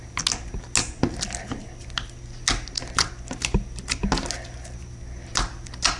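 Clear-based glitter slime being worked by hand, making irregular sharp clicking noises, with a quick run of clicks near the end.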